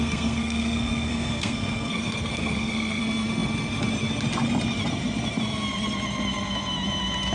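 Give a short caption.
Electric drive motors and gearbox of a battery-powered ride-on toy Audi R8 Spyder whining as it drives.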